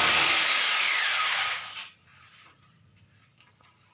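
Corded electric drill boring a hole into the wall for a wall plug. The drilling stops about two seconds in, followed by faint knocks of the drill being handled.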